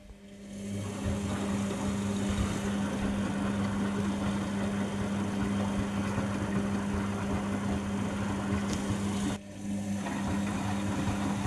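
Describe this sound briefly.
Arcelik 7103 front-loading washing machine running through its wash cycle, a steady mains hum over a wide rushing noise.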